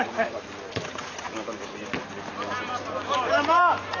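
Players shouting on an outdoor football pitch: short calls at the start and a loud one near the end. Two sharp knocks about a second apart in the middle, typical of the ball being kicked.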